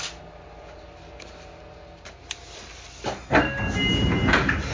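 Sotetsu commuter train standing at a station with a steady low hum, then, about three and a half seconds in, a loud clatter of the passenger doors sliding shut, mixed with a few short high tones.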